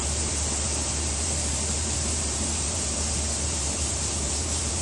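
Combine harvester running steadily while unloading wheat through its auger: a constant low engine hum under a steady rushing noise.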